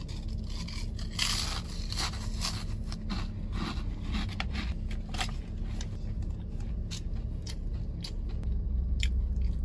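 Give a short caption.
Close-up eating sounds.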